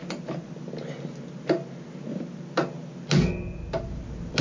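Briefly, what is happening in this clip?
Mallet blows on a wrench braced on a tight alternator rotor bolt that will not break loose.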